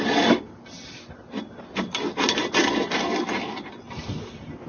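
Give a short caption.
Irregular scraping and rubbing with scattered knocks as a piece of equipment is lifted and handled.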